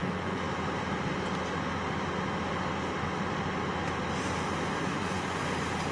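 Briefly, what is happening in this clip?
Fire engine idling, a steady, unchanging engine drone.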